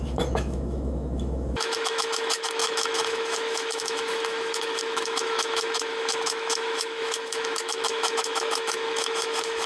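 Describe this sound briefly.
Chef's knife cutting an onion on a wooden cutting board.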